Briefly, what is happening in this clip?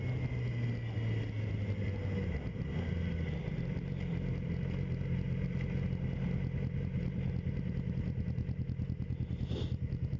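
2007 Yamaha YZF-R6's inline-four engine running steadily at cruising speed with road and wind noise.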